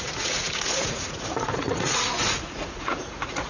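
Cut cucumber and carrot pieces tipped from a plastic basket into a metal cooking pot, pattering and knocking as they land, with a few separate clatters as the last pieces are shaken out.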